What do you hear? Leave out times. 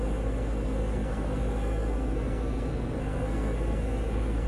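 Diamond DA-20's piston engine and propeller running steadily, a loud drone heard from inside the cockpit, on descent for landing.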